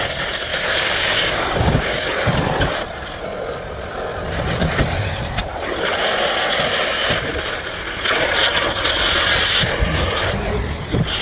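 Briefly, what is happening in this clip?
Rollback tow truck's bed hydraulics and winch at work loading a car onto the steel flatbed. A low engine rumble comes first.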